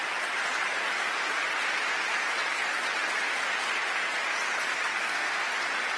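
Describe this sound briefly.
Sustained, steady applause from a large audience, many people clapping at once.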